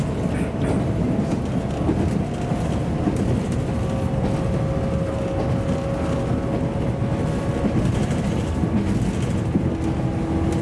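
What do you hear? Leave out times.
Interior running sound of a Series 113 electric train's motor car: its MT54 traction motors whine, the tone climbing as the train picks up speed, over the steady rumble of the wheels on the rail.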